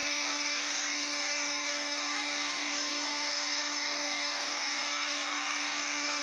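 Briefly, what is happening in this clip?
CNC router's wood-router spindle running at speed while its ball-nose bit carves softwood on a finishing pass: a steady motor whine over a constant cutting hiss, with only small swells in loudness.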